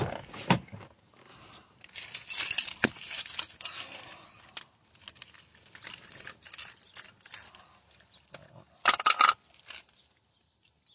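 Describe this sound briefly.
Clinking, rattling and rustling from a phone being handled inside a car, in several bursts.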